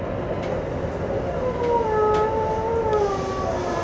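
Electric train running over track switches with a few faint wheel clicks. From under halfway in, the traction motors whine, a tone that slowly falls in pitch as the train slows.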